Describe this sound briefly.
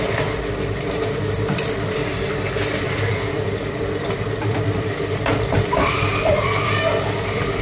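Plastic ladle stirring chicken pieces in masala in a pressure-cooker pot.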